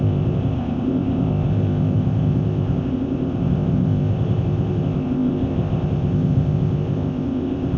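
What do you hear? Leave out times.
Cessna 310's twin piston engines and propellers droning steadily in cruise descent, heard inside the cabin.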